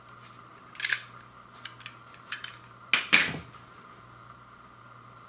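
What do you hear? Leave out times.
Plastic shrink wrap on a vinyl LP jacket being slit with a box cutter and pulled open.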